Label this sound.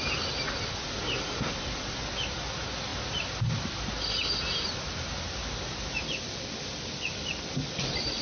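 chicken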